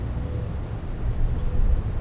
Soundscapes > Urban
AMBSea-Summer Predawn gravel road alongside lagoon, crickets, owl, birdsong, distant traffic 6AM QCF Gulf Shores Alabama Zoom H3VR
Pre-dawn on a Gravel Road near Little Lagoon, Gulf Shores, Alabama. Owls, birds, crickets, wind, distant traffic